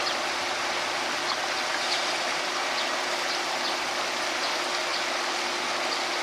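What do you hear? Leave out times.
Shallow stream running steadily over rocks.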